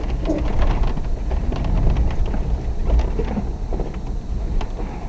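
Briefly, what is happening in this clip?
Off-road vehicle's engine running with a low, uneven rumble on a rough trail.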